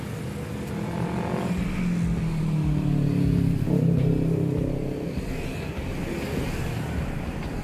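Road traffic passing on a busy street: a vehicle's engine note swells, rises and then falls as it goes by, loudest about three and a half seconds in, over a steady rumble of traffic.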